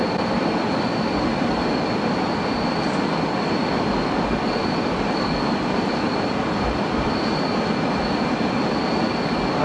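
Steady rushing background noise with no break, with a faint high-pitched whine held steady through it.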